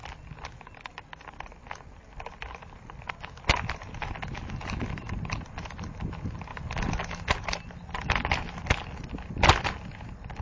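Bicycle rattling over pavement, picked up through the handlebar-mounted camera: a low rumble with many sharp clicks and knocks, the loudest about three and a half seconds in and another near the end.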